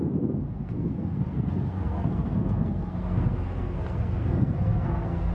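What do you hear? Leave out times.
Wind buffeting the microphone over a steady low engine hum from a vehicle.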